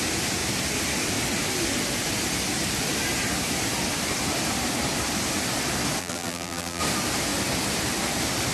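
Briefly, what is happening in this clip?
Waterfall rushing steadily as water pours over rocks.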